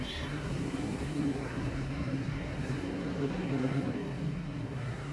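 Steady low mechanical hum with a droning tone.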